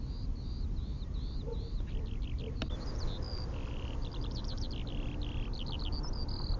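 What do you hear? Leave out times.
A songbird singing almost without pause, fast chattering runs of high notes, over a steady low rumble.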